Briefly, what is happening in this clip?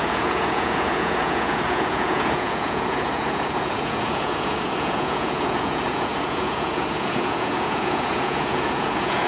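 Mahindra Arjun Novo combine harvester running close by as it cuts and threshes paddy: a steady mechanical noise of engine and threshing machinery under load.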